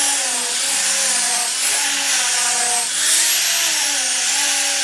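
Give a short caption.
Handheld electric sander running on ipil wood, its motor whine dipping and rising as it is pressed and moved over the board.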